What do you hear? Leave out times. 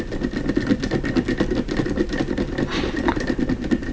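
Tubular lock pick being rotated back and forth in a clear practice tubular lock: a continuous fast rattle of tiny clicks as the pick's needles work against the lock's pins.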